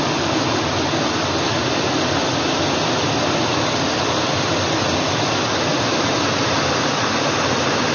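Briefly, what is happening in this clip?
Rushing water of the stream below the root bridge, a steady, even hiss with no pauses.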